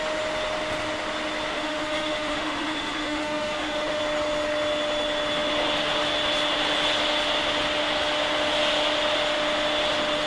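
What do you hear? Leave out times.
Running sound heard inside a JR East 701 series 5500 subseries electric train.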